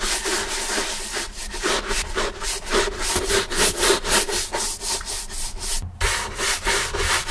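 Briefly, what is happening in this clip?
Horsehair shoe brush swept quickly back and forth over a leather boot, dusting it off.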